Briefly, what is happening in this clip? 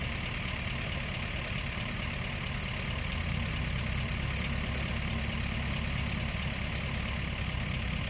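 Four-wheel-drive vehicle engines running steadily at low revs.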